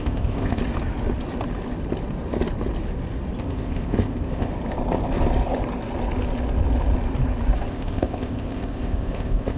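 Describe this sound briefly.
Mountain bike riding along a packed-dirt trail: a steady rumble of tyres on dirt and wind on the microphone, with scattered knocks and rattles from the bike over bumps.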